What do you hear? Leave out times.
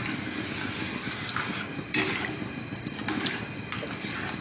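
Wooden chopsticks stirring and breaking up soft tofu in a pot of simmering porridge, with irregular sharp clicks of the chopsticks against the pot over a low steady simmer.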